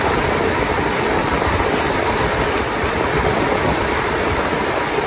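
Steady rush of wind on the microphone mixed with the rumble of bicycle tyres rolling on asphalt, from an e-bike coasting fast downhill.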